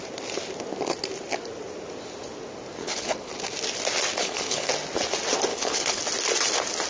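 Bubble wrap being handled and pulled off a packaged item by hand: a few scattered crackles at first, then dense crinkling and crackling from about two and a half seconds in.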